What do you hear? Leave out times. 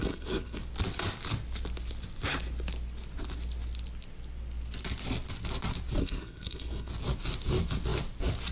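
Packing tape on a cardboard shipping box being slit with a knife and peeled off, with the cardboard and the paperwork on top scraping and crinkling. Irregular scrapes and crackles.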